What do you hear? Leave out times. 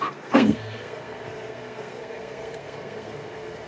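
Qidi Tech X-one2 3D printer running a fast print under Klipper, its stepper motors and fans giving a steady hum with a few held tones.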